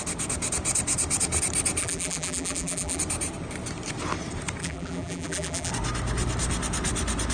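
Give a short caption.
400-grit sandpaper rubbed by hand over the repaired bite area of a saxophone mouthpiece, in bouts of quick back-and-forth strokes with short pauses between them: fine sanding that smooths the filled tooth gouge.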